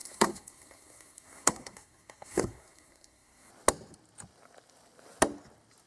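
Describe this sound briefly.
Cold Steel Trail Hawk tomahawk chopping into a dead log.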